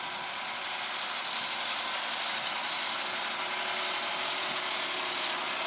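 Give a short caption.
John Deere 6250R tractor's six-cylinder diesel running under load as it pulls a seven-furrow reversible plough through the soil, with crackling as the plough passes close.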